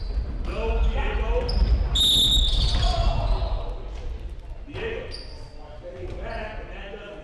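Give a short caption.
Basketball game in a gymnasium: a ball bouncing on the hardwood court amid players' movement, with spectators' voices and shouts echoing through the large hall.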